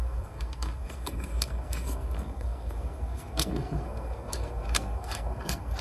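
Scattered light clicks and taps from handling a plastic oil bottle as its cap is screwed back on, over a steady low rumble of wind on the microphone.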